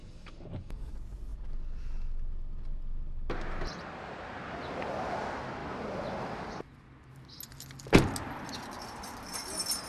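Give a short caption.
Steady hiss of rain around a car, broken by light clicks and jingling.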